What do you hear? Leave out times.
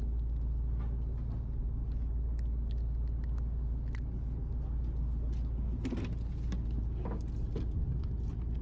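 A fishing boat's engine running steadily: a low, unchanging drone with a fixed pitch. Scattered small clicks and knocks sound over it.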